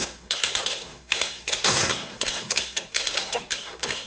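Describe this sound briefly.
Telegraph key and sounder clicking out a message in Morse code: quick, irregular runs of clicks broken by short pauses.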